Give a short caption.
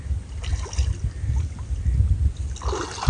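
River water splashing and sloshing around men wading in the shallows as they haul in a fishing net by hand, over a low steady rumble.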